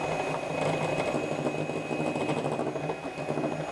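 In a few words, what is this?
hand mixer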